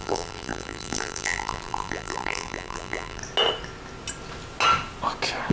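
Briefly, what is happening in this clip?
Vodka glugging and splashing as it is poured from a glass bottle into a glass jar of pomegranate seeds, a quick run of small drip-like sounds.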